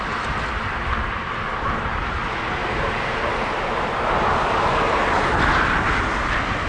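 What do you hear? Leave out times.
Wind buffeting the microphone of a camera carried on a moving bicycle.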